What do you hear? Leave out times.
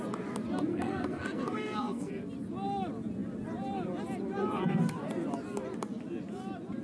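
Many voices shouting and calling at once across a rugby pitch: players and sideline calling out during open play.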